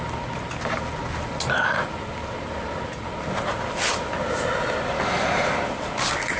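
Handling noise of a metal helping-hands arm and its alligator clip being adjusted to hold a bundle of wire ends: faint rustles with three sharper clicks about two, four and six seconds in, the first the loudest.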